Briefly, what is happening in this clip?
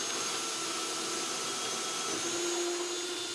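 A few sharp knocks of aluminum parts being handled and fitted.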